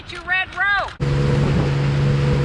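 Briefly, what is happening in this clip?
Motorboat engine running steadily under load while towing riders, a constant low drone mixed with the rush of wake water and wind on the microphone.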